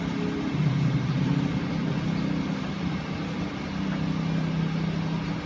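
A motor or engine running steadily: a low hum that shifts slightly in pitch about a second in and again near the end.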